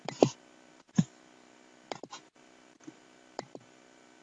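Computer mouse clicks: a handful of short, sharp clicks spaced roughly half a second to a second apart, one pair in quick succession, over a faint steady background hiss.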